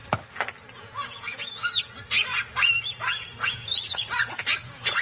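Baboons screaming in alarm: a quick series of shrill calls, each rising and then falling in pitch, about two to three a second, after a short thud near the start. They are the distress calls of a baboon caught in a crocodile attack in the mud.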